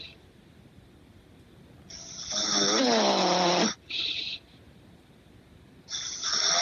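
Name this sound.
snoring man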